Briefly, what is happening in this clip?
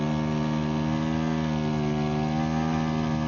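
Crossfire dirt bike's engine held at high, steady revs while the rear wheel spins in loose dirt.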